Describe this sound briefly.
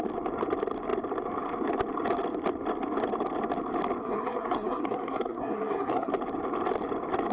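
Bicycle rolling along a gravel track: a steady rumble of tyres on loose stone with a constant hum and frequent small clicks and rattles.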